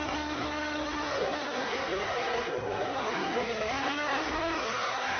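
Ducati MotoGP racing motorcycle's V4 engine running at steady revs, dipping briefly about one and a half seconds in, then revving up in rising pitch as the bike pulls away. The sound cuts off abruptly near the end.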